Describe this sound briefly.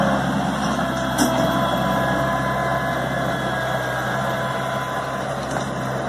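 Kubota B7800 compact tractor's diesel engine running steadily as the tractor drives over the snow.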